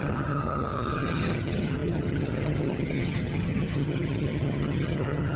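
Yamaha XTZ Ténéré 250's single-cylinder four-stroke engine running at a steady cruise, mixed with wind rushing over the microphone.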